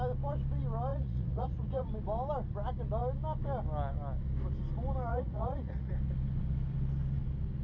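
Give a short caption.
A heavily modified Nissan S15 Silvia drift car's engine idling steadily, a constant low hum heard from inside the cabin, with voices talking over it.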